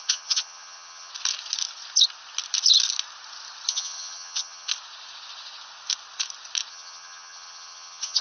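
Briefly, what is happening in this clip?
Eurasian tree sparrows pecking at sunflower seeds on a feeder tray.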